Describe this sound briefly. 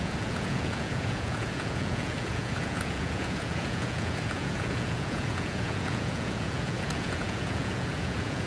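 Steady heavy rain falling, an even, constant hiss of drops with no let-up.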